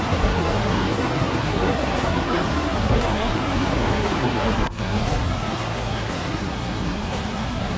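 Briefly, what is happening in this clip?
Large waterfall and its rocky stream rushing.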